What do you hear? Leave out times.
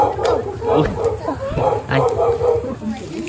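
Wordless, excited vocal sounds and laughter from a young man who cannot speak, with other voices around.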